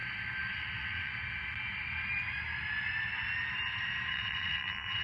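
TCS WowSound decoder's simulated SD40-2 diesel engine, played through a single small speaker in an HO-scale model locomotive under load. It runs steadily with a hissing, buzzy tone, and its pitch rises a little between about two and a half and four and a half seconds in as the engine sound notches up.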